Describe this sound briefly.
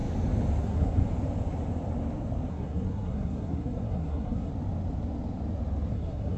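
Town street ambience: a steady low rumble of road traffic.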